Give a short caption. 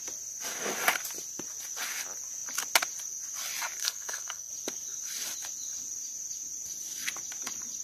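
Large kitchen knife cutting through the thick rind of a pomelo in short, irregular crunching strokes and scrapes, with slabs of peel dropping onto a plastic cutting board. A steady high insect drone, like crickets or cicadas, runs underneath throughout.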